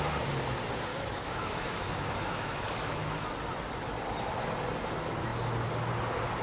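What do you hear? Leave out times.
Steady traffic noise, with low rumbles of passing vehicles swelling a few times.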